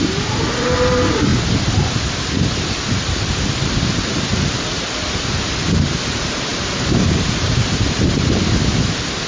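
A Holstein-Friesian dairy cow moos once, about half a second in, in a single call that rises and then falls in pitch. Wind buffets the microphone throughout in gusty low rumbles.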